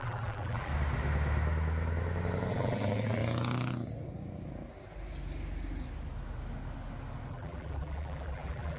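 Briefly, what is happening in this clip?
Diesel engines of classic trucks running and driving past on open exhausts.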